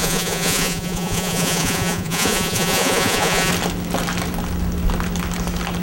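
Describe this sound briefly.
Foil (mylar) balloon crinkling and rustling as it is handled, with a few louder crackles, over a faint steady hum.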